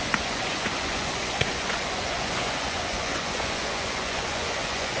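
Steady rushing of a creek pouring over a small waterfall, with two faint clicks in the first couple of seconds.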